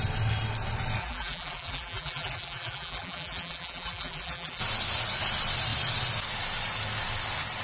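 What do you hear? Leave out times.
Masala-coated fish pieces sizzling in hot coconut oil in a frying pan: a steady sizzle with fine crackling.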